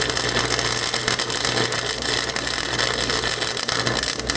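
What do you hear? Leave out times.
Wire-feed welder arc crackling steadily as a continuous weld bead is run joining two steel sprockets.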